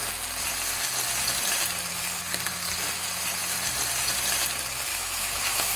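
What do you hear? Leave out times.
Beef pieces sizzling steadily as they sear in hot oil in a stainless steel pan, with a few light knocks.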